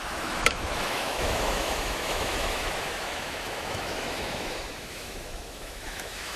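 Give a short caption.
Low surf washing ashore, small waves breaking and fizzing over the sand.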